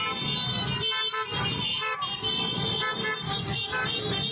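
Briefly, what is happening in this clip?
Horns of scooters and other vehicles in a motorcycle motorcade honking over the running engines, some held as steady tones and others in short toots.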